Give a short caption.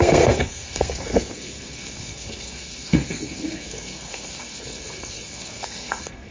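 A wooden mortar and pestle knocking and clattering in use.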